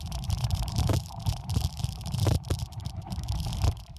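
Wind buffeting the microphone of a handheld or mounted camera on a mountain bike moving downhill, with the bike rattling and knocking over a rocky dirt trail. The buffeting eases about four seconds in.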